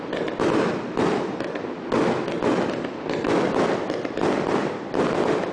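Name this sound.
fireworks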